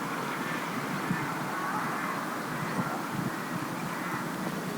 Orgerus, France - Hundreds of crows and ducks in a private lake